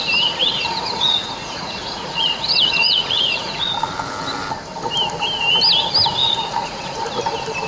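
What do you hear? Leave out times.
Birds singing.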